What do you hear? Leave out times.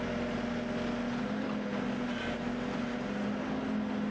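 Hidromek backhoe loader's diesel engine running steadily under load while its bucket digs a trench, with scattered scraping and cracking of soil and broken asphalt.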